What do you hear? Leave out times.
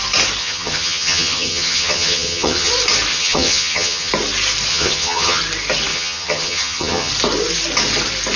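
Sliced potatoes sizzling in hot oil in a metal wok, with a wooden spatula scraping and knocking against the pan as they are stirred: a steady hiss broken by frequent sharp taps.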